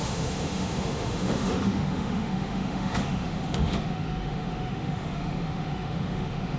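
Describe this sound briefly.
Siemens C651 metro train standing at the platform as its doors close.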